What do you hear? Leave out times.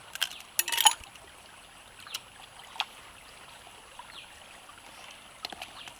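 A shallow stream running over rocks, a steady babbling hiss.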